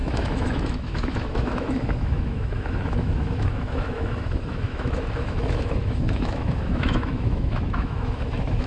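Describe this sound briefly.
Wind rushing over the microphone of a mountain bike ridden along a dirt trail, with the rumble of tyres and scattered clicks and rattles from the bike.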